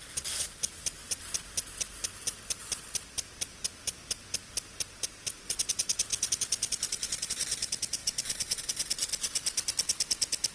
Paris, FR, Parc des Buttes-Chaumont - Lawn sprinkler
Parc de Buttes-Chaumont, lawn sprinkler - TASCAM DR-2d, internal mics